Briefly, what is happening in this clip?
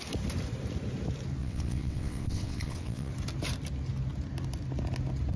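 Dry swamp cabbage palm fronds rustling and crackling as they are handled and start to burn, with scattered sharp snaps.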